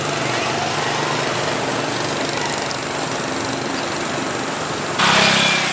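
Motorbike and scooter traffic on the street, a steady engine drone, with a louder rush of noise about four and a half seconds in.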